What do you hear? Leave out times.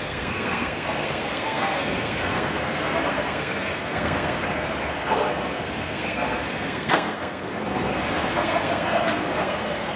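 Liebherr 974 demolition excavator tearing into a steel oil-tank wall: the diesel engine and hydraulics running under load, with steel plate grinding and squealing as it is torn.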